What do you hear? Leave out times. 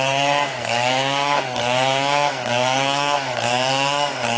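STIHL two-stroke chainsaw ripping lengthwise through a palm log, running at high revs under load.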